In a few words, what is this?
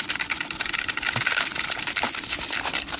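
paper rustling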